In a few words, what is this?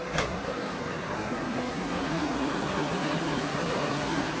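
backhoe loader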